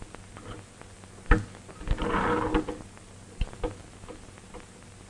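Handling noise as a tubular showcase bulb is fitted onto its stand: a sharp knock about a second in, a scraping rub lasting about a second, then a few light clicks. A steady low hum runs underneath.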